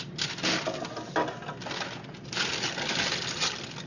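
Paper rustling and crinkling as the sheet under a roast is handled and gathered up, with one short knock about one and a half seconds in.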